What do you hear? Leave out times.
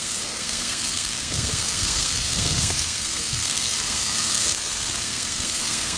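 Steak sizzling steadily on a hot Pit Boss flat-top gas griddle: an even, continuous hiss of the meat searing.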